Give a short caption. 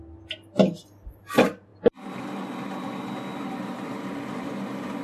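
A few knocks as the bowl is loaded.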